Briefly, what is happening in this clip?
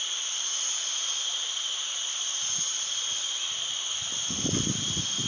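Steady chorus of insects shrilling at several high pitches together.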